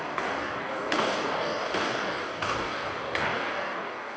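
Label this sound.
basketball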